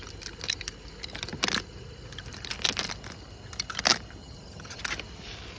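Wet river pebbles clicking and crunching, with the rustle of a fishing net as it is handled and dragged over the stones. Several sharp knocks come about a second apart.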